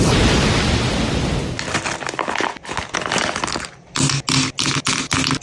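A plastic bag crinkling, then a quick run of sharp plastic clicks and clacks as a handful of plastic markers is handled, about four a second near the end.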